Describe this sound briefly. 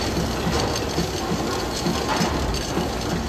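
Victorian steam beam-engine machinery running.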